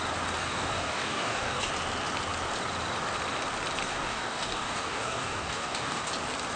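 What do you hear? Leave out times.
Steady heavy monsoon rain pattering on grass, leaves and floodwater, with a faint steady chirring of crickets underneath.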